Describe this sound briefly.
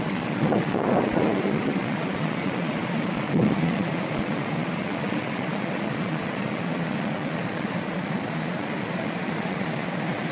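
Rough storm surf, a steady roar of breaking waves and foaming water washing over rocks.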